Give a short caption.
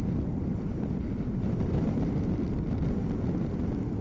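Wind buffeting the microphone of a camera riding along on a moving bicycle: a loud, steady low rumble.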